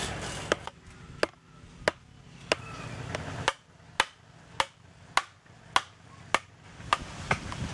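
Upright split-bamboo slats being knocked into the ground with a length of bamboo used as a mallet: a dozen sharp knocks, about two a second, starting about half a second in.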